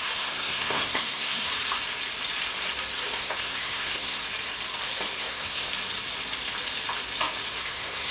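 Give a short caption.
Fresh anchovies frying in hot olive oil in a frying pan.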